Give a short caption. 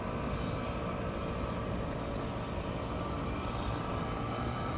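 A steady engine drone over a continuous noisy rush.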